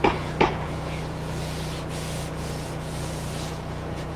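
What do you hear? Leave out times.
A hand rubbing along a freshly linseed-oiled wooden axe handle, in soft repeated swishes.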